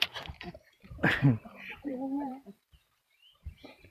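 Short bursts of a man's voice without clear words: a brief exclamation, then a short voiced sound, with pauses between them and a couple of faint knocks.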